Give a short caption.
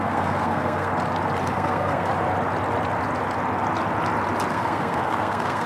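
Water of the Tennessee River flowing in a steady rush, with small splashes and trickles scattered through it and a faint low hum underneath.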